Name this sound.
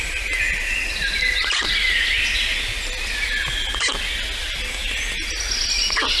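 songbird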